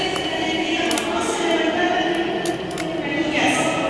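Indistinct voices of a large seated crowd, with speech carrying through a big, echoing hall.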